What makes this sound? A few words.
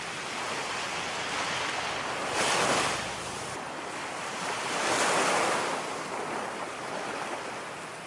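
water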